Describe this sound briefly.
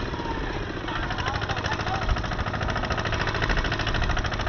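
Kubota ZT140 single-cylinder diesel engine of a two-wheel walking tractor running steadily with a rapid knocking beat. It is under load, pulling a sack-laden trailer through deep mud.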